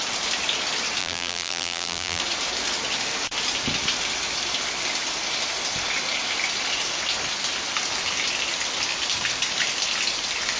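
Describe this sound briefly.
Shower spray hissing steadily.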